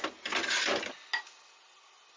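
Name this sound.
blender jug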